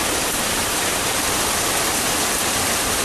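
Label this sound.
hiss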